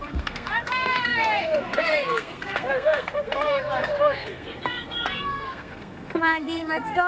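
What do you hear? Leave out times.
People shouting and calling out in raised, high-pitched voices, one call after another.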